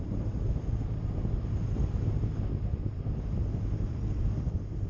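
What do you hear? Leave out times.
Steady wind noise of a touring motorcycle riding along at speed, buffeting the mounted camera's microphone over a constant low hum from the bike.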